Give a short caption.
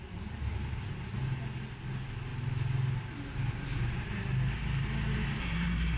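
A motor vehicle passing by.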